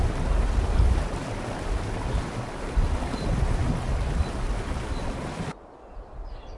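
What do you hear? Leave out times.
Waterfall cascading over rock ledges.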